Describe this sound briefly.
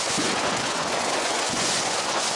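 Fireworks display: a dense, unbroken barrage of many aerial shells bursting and crackling at once, overlapping bangs with no pause between them.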